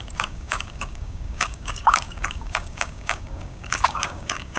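Irregular sharp clicks and ticks, about three a second, from the fishing reel and rod as a topwater lure is worked back with short twitches.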